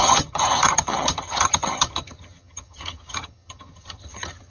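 Craft knife cutting chipboard: a loud scrape in the first half-second, then short scratchy strokes and clicks for about two seconds, trailing off into faint ticks.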